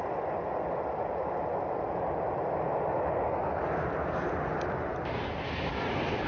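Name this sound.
jet engine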